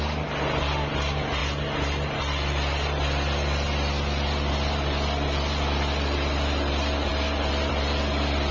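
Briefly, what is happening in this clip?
Tractor diesel engine running flat out under heavy pulling load, a steady deep drone.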